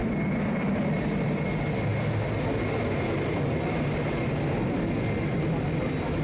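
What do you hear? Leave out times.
Boeing 767-400ER's twin General Electric CF6 turbofans spooling up to takeoff power.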